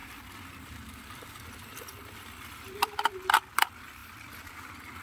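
Sharp plastic clicks as AA batteries are pressed into a battery-operated toy train's battery compartment. They come as a quick cluster of four or five clicks about two and a half to three and a half seconds in, over a faint steady background.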